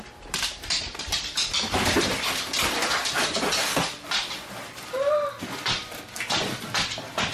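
A cardboard box being handled and opened: rapid rustling and knocking of cardboard and packing as hands dig into it. A short squeak that rises and falls comes about five seconds in.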